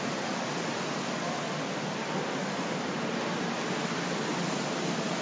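Steady, even rushing of ocean surf breaking on the beach below, mixed with wind on the microphone.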